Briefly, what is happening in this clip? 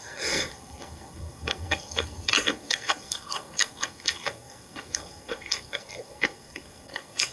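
A man chewing a mouthful of boiled pork wrapped in fresh napa-cabbage kimchi: scattered short crunches and clicks.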